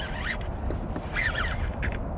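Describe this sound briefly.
Fishing reel being cranked in repeated short bursts while a hooked fish is fought in. Steady wind rumble on the microphone runs underneath.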